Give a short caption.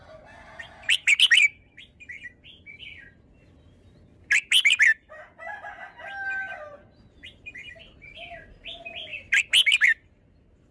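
Red-whiskered bulbul singing.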